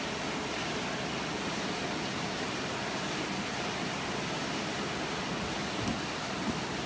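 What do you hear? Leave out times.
HDPE pipe shredding and crushing line running: a loud, steady machine noise from the crusher and conveyor, with a faint steady tone through it.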